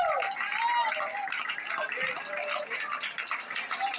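A tenor's held final sung note falls away about half a second in, and the audience claps with scattered shouts and voices.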